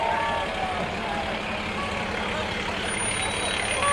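Diesel engine of a DAF fire engine running steadily as it rolls slowly past close by, under a background of crowd voices.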